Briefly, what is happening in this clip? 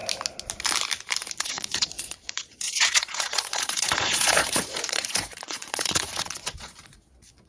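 The foil wrapper of a trading-card pack crinkling and crackling as it is handled and torn open.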